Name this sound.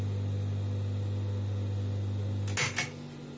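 overlock machine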